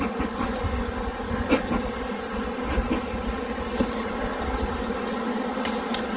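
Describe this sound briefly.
Swarm of honeybees flying around the microphone, a steady buzzing hum.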